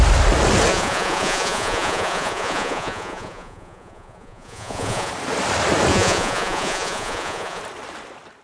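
Sea waves washing: a first surge dying away, then a second building about five seconds in and fading out.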